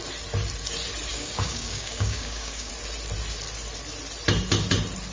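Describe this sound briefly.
Lamb, onions and tomato paste sizzling steadily in hot oil in a stainless steel pot while a wooden spoon stirs them.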